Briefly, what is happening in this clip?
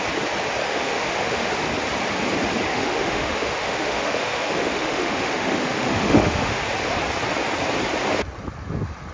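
Fast mountain river rushing over rocks in rapids, a loud, steady rush of white water.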